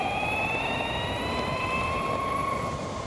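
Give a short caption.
Arc Aileron v1 electric skateboard accelerating at almost full throttle: its belt-driven motor's whine rises steadily in pitch over the rumble of the wheels.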